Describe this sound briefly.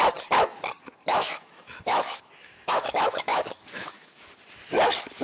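Dog barking in a quick run of loud, sharp barks, set between two drawn-out howls.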